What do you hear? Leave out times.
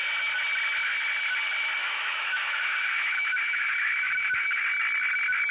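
Shortwave radiofax signal from Kyodo News, heard through the Sony CRF-V21 receiver's speaker. It is a steady pair of tones, one lower and one higher, with a rasping warble between them under static hiss: the sound of a fax picture line by line as the receiver decodes and prints it.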